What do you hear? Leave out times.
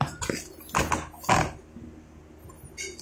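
A few sharp knocks and clicks from hands working on an e-trike.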